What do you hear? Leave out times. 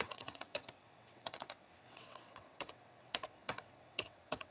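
Typing on a slim white low-profile computer keyboard: quick, irregular key clicks in bursts with short pauses.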